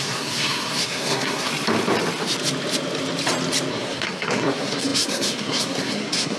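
Tap water running into a stainless steel sink while sea snail shells are scrubbed with a plastic brush, with brush scraping and the clicks of hard shells knocking together and against the sink.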